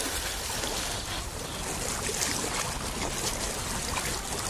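Steady wind buffeting the microphone, a low rumble, over water lapping against the jetty rocks.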